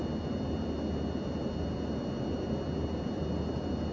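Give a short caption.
Cabin noise of an Embraer ERJ-145 in flight: a steady low drone and rush from its rear-mounted Rolls-Royce AE 3007 turbofans and the airflow.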